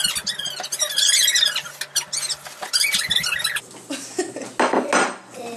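Plates and cutlery being handled at a table: a run of clattering and clinking, then two louder knocks about four and a half seconds in.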